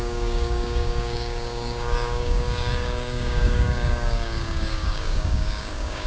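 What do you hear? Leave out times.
Engine and propeller of a radio-controlled scale model Meta Sokol making a pass overhead.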